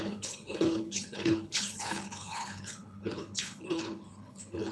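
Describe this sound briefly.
Close-up eating sounds: wet clicks and crunches as a green ice dessert is bitten and chewed.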